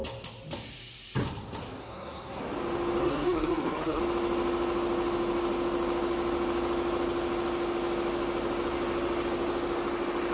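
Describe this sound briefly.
Richpeace multi-head computerized leather sewing machine stitching, its heads giving a steady pitched hum.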